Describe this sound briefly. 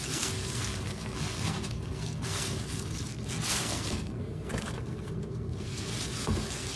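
Rustling, crinkling handling noise in irregular bursts as sneakers are picked up and moved about, with a couple of light knocks, over a steady low hum.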